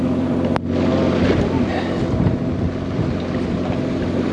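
Fishing boat's motor running steadily with a low hum, with wind on the microphone. A single sharp click just under a second in.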